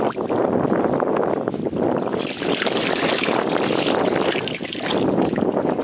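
Shallow muddy water splashing and sloshing as a plastic basket is dragged and lifted through it, mud dripping back out, with wind noise on the microphone.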